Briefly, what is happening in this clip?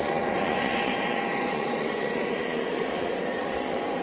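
Lionel O-gauge freight train rolling past on three-rail track: a steady rumble and clatter of metal wheels on the rails, with the lead DD35A diesel's engine sound from its onboard speaker. Loudest as the locomotive passes, easing off slightly as the cars roll by.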